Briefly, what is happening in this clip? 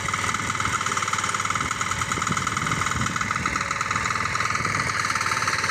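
Walk-behind crop reaper's small engine running steadily under load while the machine cuts standing wheat.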